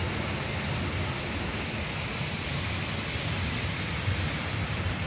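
A 25-foot waterfall pouring over a rock ledge into a pool, a steady rushing hiss of falling water.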